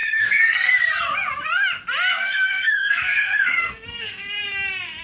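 Toddlers shrieking and squealing high-pitched in play, loud for about four seconds, then a quieter, drawn-out child's voice slowly falling in pitch.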